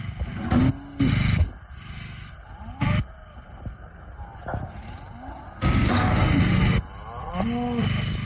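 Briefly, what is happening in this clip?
Cattle in a hydraulic squeeze chute calling several times in short bellows, among sharp metal clanks and bangs from the chute's gates.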